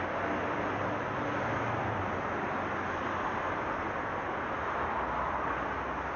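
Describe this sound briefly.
Steady city traffic noise.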